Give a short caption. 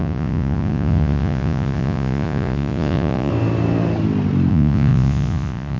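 Distant jet rumble from an Airbus A320-216's CFM56 turbofans, mixed with road traffic.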